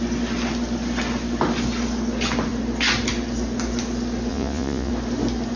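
A cooking utensil scraping and clicking intermittently against an electric griddle's flat top and a plate as fried rice is scooped off and plated, over a steady low hum.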